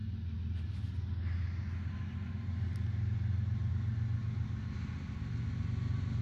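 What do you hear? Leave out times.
A CSX freight locomotive's multi-tone air horn sounds three blasts, warning of its approach to a grade crossing.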